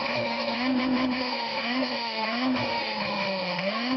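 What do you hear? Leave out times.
Car engine revved over and over through a loud sport exhaust.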